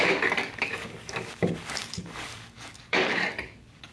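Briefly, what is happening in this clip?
Hammock fabric rustling and crinkling in about five short bursts as it is bunched in the hands and a cord is drawn through its gathered end.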